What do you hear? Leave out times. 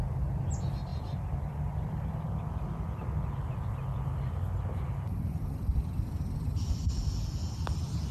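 Golf club strikes on the ball.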